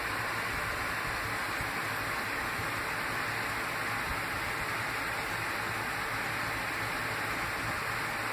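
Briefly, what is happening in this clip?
Steady hiss of background noise.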